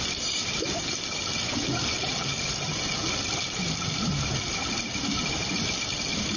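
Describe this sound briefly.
Scuba diver's breathing heard underwater.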